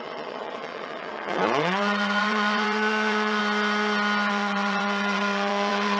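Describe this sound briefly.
Stihl MS660 two-stroke chainsaw cutting through a large willow trunk at full throttle, its engine note wavering a little under load.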